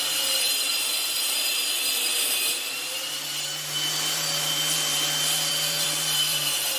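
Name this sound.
angle grinder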